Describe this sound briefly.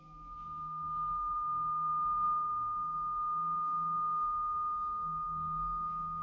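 A sustained pure tone, like a sine wave, holding one pitch and creeping slowly higher, over a low wavering drone, with a few faint clicks.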